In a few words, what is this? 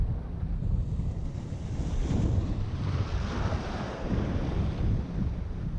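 waves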